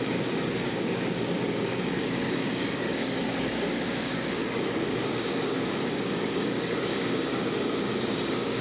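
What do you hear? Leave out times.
Loud, steady drone of running machinery with a thin, high, steady whine through it.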